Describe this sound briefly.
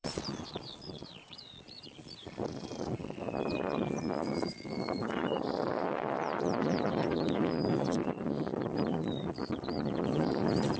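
Wind buffeting the microphone in an open field, gusting and growing louder.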